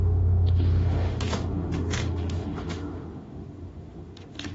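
Small oracle cards being handled, with a few short sharp clicks and taps of long fingernails against the card stock as one card is swapped for the next. A low steady hum sits underneath and fades out around the middle.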